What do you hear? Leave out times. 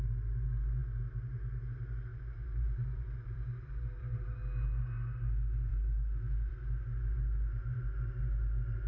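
Light rail train running and picking up speed, its electric drive whining in thin tones that slowly rise in pitch over a heavy, steady low rumble.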